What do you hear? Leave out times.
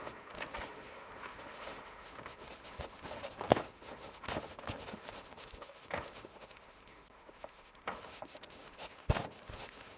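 Mountain bike ridden over rough, dry grassy ground: irregular rattling, scraping and crackling, with sharp knocks.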